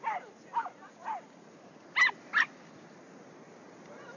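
A four-month-old puppy yapping: three short yaps that drop in pitch, then two louder, sharper barks about two seconds in.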